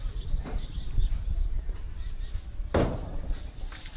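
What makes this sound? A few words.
hammer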